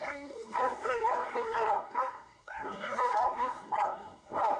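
Dogo Argentino barking repeatedly: a quick run of loud barks with a short break about halfway through.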